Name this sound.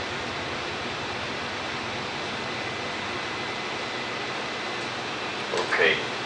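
background noise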